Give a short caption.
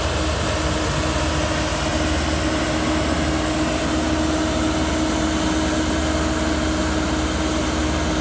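HAMM 3410 single-drum vibratory road roller's diesel engine running steadily: a loud, heavy low drone with a steady hum over it.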